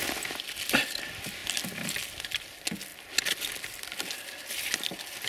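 Handling noise: rustling of a winter jacket's fabric with scattered light clicks and knocks as the camera is moved about. One sharper knock comes about half a second in.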